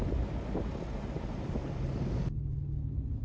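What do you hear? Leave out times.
Loud wind buffeting the microphone in a moving vehicle.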